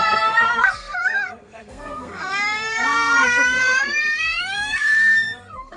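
People screaming with long, high-pitched held cries: one in the first second, then a longer one that climbs in pitch for about three seconds. The passengers are braced in the basket as the hot air balloon touches down.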